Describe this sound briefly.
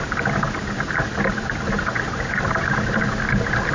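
Water lapping and trickling along the hull of a folding kayak as it is towed slowly through calm river water, with many small crackling splashes and drips.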